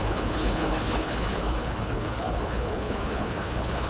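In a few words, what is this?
fire truck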